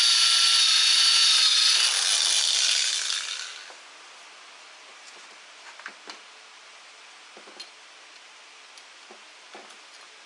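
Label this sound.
electric drill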